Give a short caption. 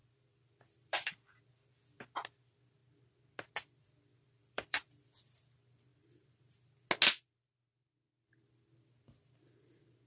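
Scattered light clicks and taps of sculpting tools and clay being handled on a work surface.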